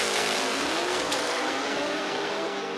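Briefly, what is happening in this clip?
Two Fox-body Ford Mustang drag cars launching and accelerating at full throttle on a quarter-mile pass.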